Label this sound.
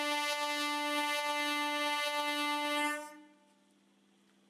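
train horn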